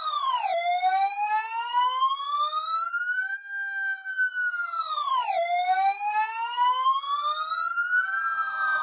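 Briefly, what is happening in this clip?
Fire engine siren wailing in a repeating cycle.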